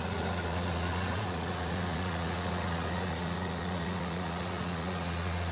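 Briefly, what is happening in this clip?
Crawler bulldozer's diesel engine running hard while clearing brush, steady and loud.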